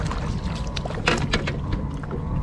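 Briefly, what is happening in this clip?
Water lapping against a small fishing boat's hull under a steady low rumble.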